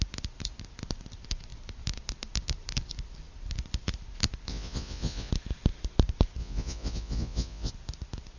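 Fingernails tapping and scratching on an ornate mermaid-topped perfume bottle: many quick, irregular clicks and ticks, some sharper than others.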